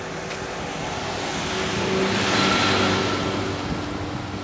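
A motor vehicle driving past on the road, its engine hum and tyre noise growing louder to a peak about halfway through, then fading away.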